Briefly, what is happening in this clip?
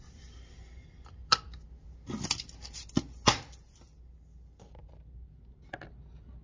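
Plastic protein shaker cup and its lid being handled on a hard countertop.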